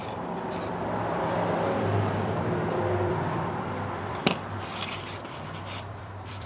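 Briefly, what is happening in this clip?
Rubbing of a fishing-rod blank section being slid into a larger blank at an epoxied joint.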